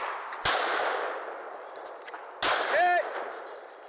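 Two gunshots about two seconds apart, the first about half a second in, each tailing off with an echo. A short ringing tone that rises and falls follows about half a second after the second shot.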